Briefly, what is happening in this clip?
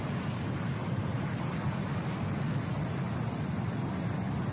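Bubble-type cut-potato washing machine running.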